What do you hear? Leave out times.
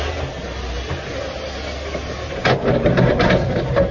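Komatsu PC500LC excavator's diesel engine running.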